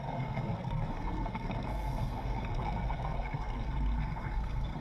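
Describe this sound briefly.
Underwater breathing through a scuba regulator.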